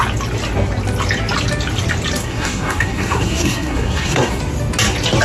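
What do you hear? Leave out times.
Gloved hands rinsing fish in water in a stainless steel bowl at a kitchen sink: splashing and dripping, with a few small clicks.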